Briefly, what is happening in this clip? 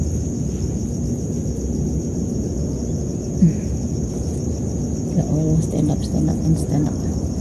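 Insects trilling steadily in one continuous high-pitched band.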